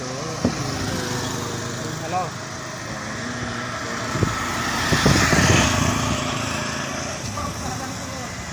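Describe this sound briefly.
Road traffic on a wet road: motorcycle engines and tyre hiss.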